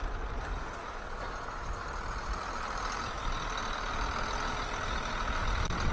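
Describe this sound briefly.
John Deere 8760 tractor's 10.1 L six-cylinder turbocharged diesel engine idling steadily, close up, with a steady high whine over the engine sound.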